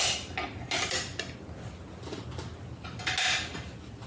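Objects being handled: a sharp knock just after the start, a couple of lighter clicks around one second, and a short rustling scrape a little past three seconds.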